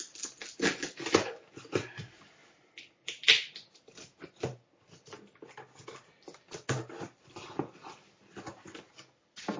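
Cardboard shipping box being opened and its packing handled by hand: irregular rustling, scraping and light knocks, with a short, sharp, high sound about three seconds in.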